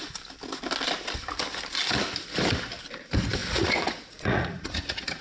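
Small objects handled on a workbench: irregular clicks, taps and knocks of cans, fittings and plastic packaging, with the sharpest knock about three and a half seconds in.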